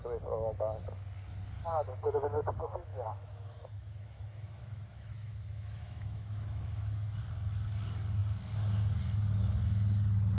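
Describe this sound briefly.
SAAB B17A's Pratt & Whitney Twin Wasp radial engine at take-off power.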